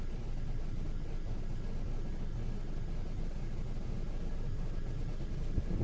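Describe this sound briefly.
Hino RM280 coach's diesel engine idling, a steady low rumble heard from inside the passenger cabin.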